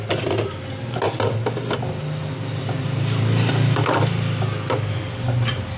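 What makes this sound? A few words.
plastic kitchenware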